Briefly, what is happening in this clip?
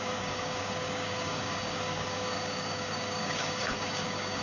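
Numatic Hetty canister vacuum cleaner running steadily, a constant motor hum with a high whine as the nozzle works over a shaggy rug. A few short knocks come from the nozzle and hose.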